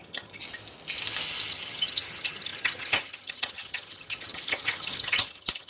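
Beaten egg frying in hot oil in a pan: the sizzle jumps up about a second in as the egg hits the oil, then keeps hissing with crackling pops.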